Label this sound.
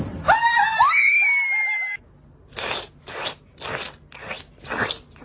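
cat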